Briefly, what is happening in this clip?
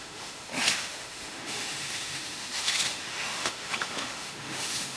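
Dry straw litter and dried animal dung rustling and scraping as they are gathered up by hand, in short irregular bursts.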